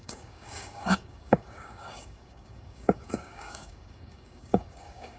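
Large kitchen knife cutting raw chicken breast into chunks on a wooden cutting board. The blade knocks sharply on the board about four times, irregularly spaced, with softer slicing sounds through the meat between the knocks.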